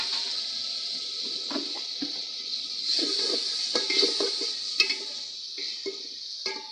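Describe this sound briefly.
Ginger-garlic paste and ground spices sizzling in hot oil in an aluminium pot, the hiss slowly dying down, while a steel ladle stirs, scrapes and clinks against the pot.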